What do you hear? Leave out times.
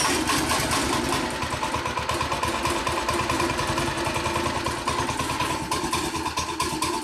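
Predator 212 single-cylinder four-stroke go-kart engine cold starting.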